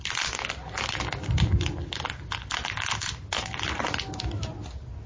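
Small foil blind-bag wrapper being torn open and crinkled by hand: a run of irregular crackles that thins out and stops near the end.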